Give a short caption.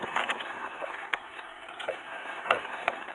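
Water lapping against the hull of a small open boat drifting on choppy water, with a few light knocks.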